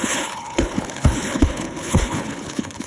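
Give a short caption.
Aerial fireworks firing in quick succession, shot after shot launching and bursting.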